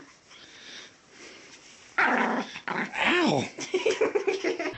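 Pomeranian barking and growling protectively at a hand reaching for a pregnant woman's belly. Little sound for about two seconds, then a sharp bark, a longer bark that rises and falls in pitch, and a run of quick growling snaps.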